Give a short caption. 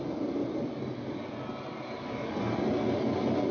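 Electric model-railway motor car running along the track, its motor hum and wheel rolling noise carried straight into the camera mounted on it by a magnet: a steady drone with a few sharp clicks.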